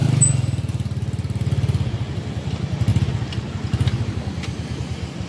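Motorcycle engine running close by, then pulling away, its pulsing note swelling briefly and fading out.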